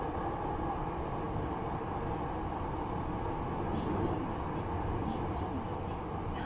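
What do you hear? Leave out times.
Hankyu 8300-series electric train heard from inside the car as it pulls away and gathers speed.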